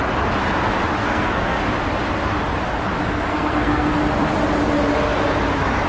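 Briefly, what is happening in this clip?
Boeing 747-8's four GEnx-2B turbofans running at taxi power: a steady, even jet rumble and hiss with no rise in thrust.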